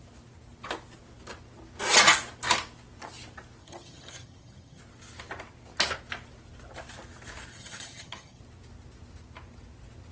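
Paper being handled: sheets and an envelope rustling and sliding against each other and the craft mat in short, irregular bursts, the loudest about two seconds in.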